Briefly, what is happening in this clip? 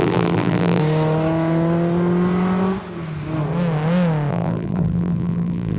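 Alfa Romeo GTV 2000's twin-cam four-cylinder engine revving hard at racing speed, the pitch climbing and dropping back again and again with gear changes and lifts.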